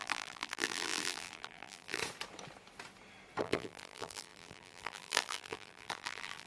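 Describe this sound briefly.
Dry groundbait ingredients poured into a plastic bucket and handled by hand.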